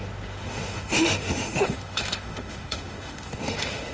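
A hand picking through french fries on a plate: rubbing and scraping of the fries against the plate, louder twice about a second in, then a few light clicks.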